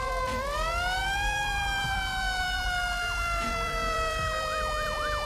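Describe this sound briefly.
Two fire-engine sirens wailing together.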